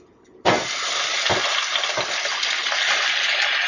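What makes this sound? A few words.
frying vegetables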